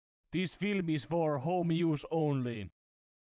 Speech > Solo speech
This film is for home use only
male, voice, warning, human, man, announcer, calm